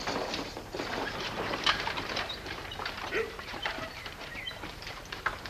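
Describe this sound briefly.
Horse-drawn freight wagon arriving: hoofbeats and the rattle of its wooden wheels and harness.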